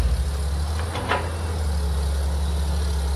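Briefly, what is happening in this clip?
Diesel engines of a Caterpillar 320 tracked excavator and a dump truck running with a steady low drone.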